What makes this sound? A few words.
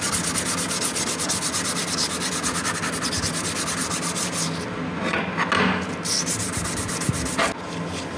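polishing pad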